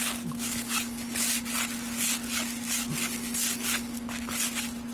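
1989 Fleer cardboard baseball cards being slid and flipped one after another through the hands: a quick run of soft papery swishes and rustles. A steady low hum sits underneath.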